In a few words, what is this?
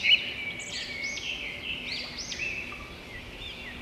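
birds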